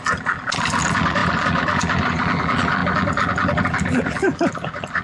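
Boat engine running steadily under way at trolling speed.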